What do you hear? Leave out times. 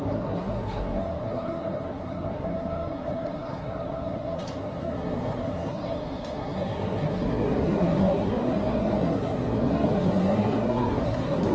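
Mercedes-Benz O530G Citaro articulated bus heard from inside the passenger cabin while under way: engine and drivetrain running with a steady rumble and a whine.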